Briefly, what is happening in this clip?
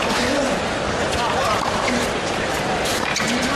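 Tennis rally on a hard court.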